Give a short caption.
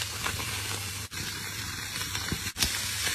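Skewered beef slices sizzling over flames on a bed of burning salt in a clay pot, a steady hiss with light crackling. It breaks off abruptly and starts again several times, over a constant low hum.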